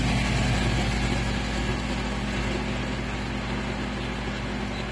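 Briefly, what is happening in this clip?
Kalmar container handler's diesel engine idling steadily.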